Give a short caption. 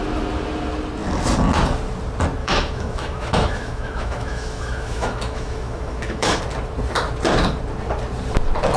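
Plastic interior trim clicking and knocking as it is handled, with the loudest run of snaps late on as the 2018 Honda Civic's kick panel is pulled off its retaining clips. A faint steady hum sits underneath.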